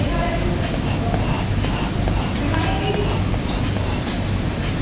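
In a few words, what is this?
drawing on paper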